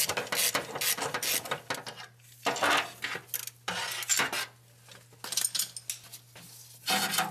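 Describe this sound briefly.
Ratchet wrench clicking in quick, even strokes as a top transmission bell-housing bolt is backed off.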